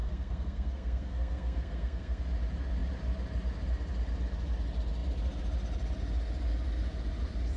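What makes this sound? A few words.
train horn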